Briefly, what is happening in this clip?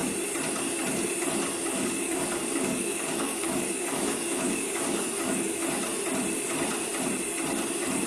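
Industrial programmable rope-sewing machine (733PLC/R) running continuously, its needle stitching through a thick climbing rope to sew an eye termination. The stitching makes a rapid, even mechanical clatter at a steady level.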